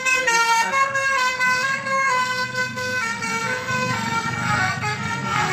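A tour bus's Basuri telolet horn playing a tune, a quick run of horn notes stepping up and down in pitch, over the bus engine and street traffic.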